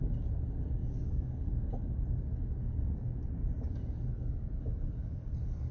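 Steady low rumble of a car driving at low speed, heard from inside the cabin: engine and tyre noise.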